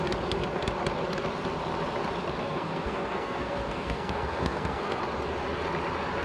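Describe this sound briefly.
Garden-scale live steam model locomotive running along its track, heard from on board: a steady mechanical running noise with many small clicks throughout.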